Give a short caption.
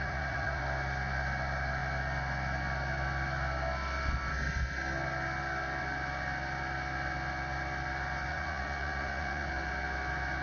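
Iscar face mill on a Mitsubishi horizontal mill facing an aluminum forging under flood coolant: a steady machining drone with several steady whining tones from the spindle and cutter, and coolant spraying.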